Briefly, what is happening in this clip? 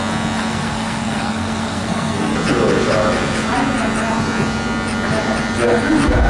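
Electric hair clippers running with a steady hum while cutting a fade.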